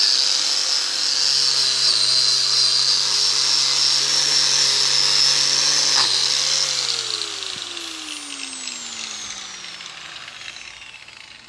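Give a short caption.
Makita GA5030 angle grinder spinning a wire wheel brush against a steel lawn mower blade, cleaning it: a loud, steady high whine with a few brief dips as the brush bites.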